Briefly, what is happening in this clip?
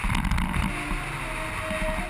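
Motorcycle engine running steadily at low road speed, heard from on board with wind on the microphone.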